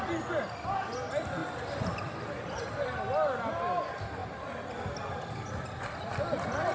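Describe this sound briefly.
Basketball game sounds in a gym.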